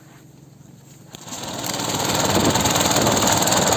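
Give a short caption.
A small wooden fishing boat's engine running steadily under way, with water rushing along the hull on choppy water.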